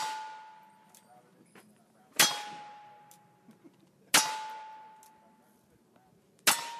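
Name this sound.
gunshot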